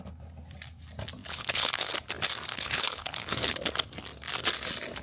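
Shiny plastic foil blind-bag packet crinkling and tearing as it is pulled open by hand, the crackling loud and dense from about a second in.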